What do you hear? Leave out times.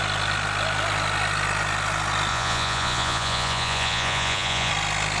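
Swaraj 855 FE tractor's three-cylinder diesel engine running steadily at close range as it pulls a trolley loaded with mud through soft ground.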